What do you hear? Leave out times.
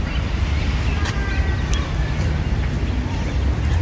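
Outdoor ambience: a steady low rumble with a few short bird calls and some light clicks.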